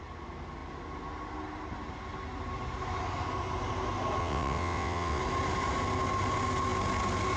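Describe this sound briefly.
Intermodal freight train of container and tank-container wagons passing at speed.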